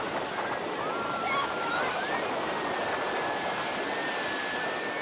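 Ocean surf breaking and washing in the shallows, a steady rushing hiss. A thin high tone joins about half a second in, wavering upward at first and then held steady, and cuts off near the end.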